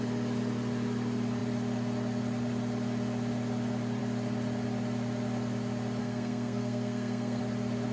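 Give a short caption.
An 1100-watt microwave oven running at full power, drawing about 15 amps, with a steady, unchanging hum throughout.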